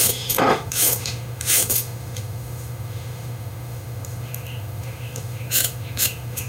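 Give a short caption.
A carrot being peeled.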